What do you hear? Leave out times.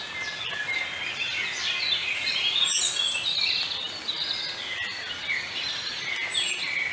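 A chorus of many small birds calling and singing at once: a dense, overlapping mix of short chirps, whistles and trills.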